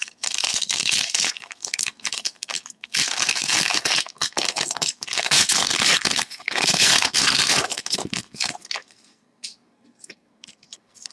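A hockey card pack's wrapper being torn open and crumpled by hand: a run of loud, crackling rips and crinkles for about eight seconds, dropping to faint handling ticks of the cards near the end.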